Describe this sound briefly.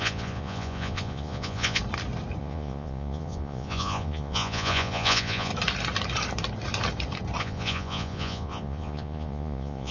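A person chewing a crunchy spicy chicken snack close to the microphone.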